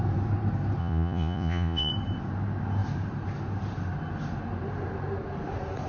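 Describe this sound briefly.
Steady low hum and rumble inside a Mitsubishi lift car.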